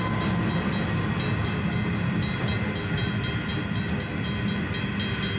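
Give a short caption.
Coal train hopper wagons rolling past on the rails.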